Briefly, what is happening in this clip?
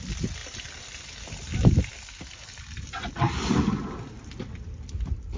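African elephants blowing and snuffling through their trunks at the dry earth: a hissing of breath and scattering soil, broken by a few short low puffs.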